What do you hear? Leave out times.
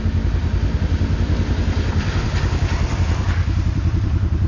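Side-by-side UTV engine idling steadily with a low, even rumble.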